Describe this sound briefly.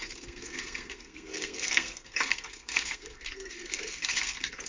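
Birdseed poured from a bag into an empty plastic soda bottle: a dense patter of small clicks as the seeds fall onto the plastic and onto the growing pile inside.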